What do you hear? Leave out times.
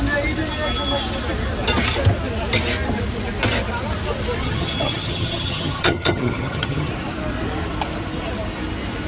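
Street-stall ambience: a steady low rumble of traffic and background voices, with scattered sharp clicks and clatters of metal utensils and dishes as noodles are mixed in a metal pan and plated.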